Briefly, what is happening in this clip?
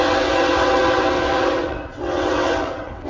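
BNSF freight locomotive's air horn sounding for a road crossing, several notes at once, in four blasts: long, short, long, short.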